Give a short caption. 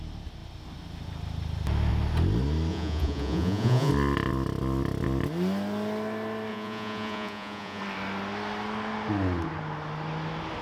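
VW Golf R Mk7.5's 2.0-litre turbocharged four-cylinder revved through its exhaust in repeated quick blips from idle, each rising and falling.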